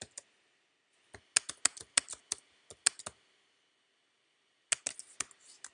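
Typing on a computer keyboard: quick runs of sharp key clicks, with a pause of about a second and a half near the middle.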